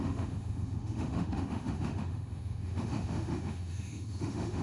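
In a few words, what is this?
freight train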